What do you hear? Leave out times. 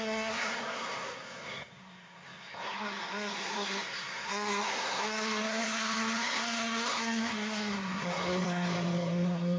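Rally cars at speed, their engines held at high revs with the pitch jumping in steps.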